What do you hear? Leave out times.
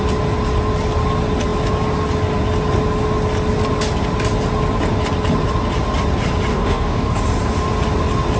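A metal spoon scraping the seeds and pith out of halved bitter gourds.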